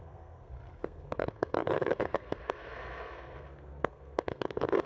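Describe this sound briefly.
Fireworks starmine barrage.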